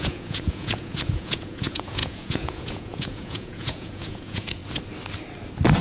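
Hands massaging a man's shoulders and neck: quick, soft rubbing and patting strokes on skin and T-shirt fabric, about four a second.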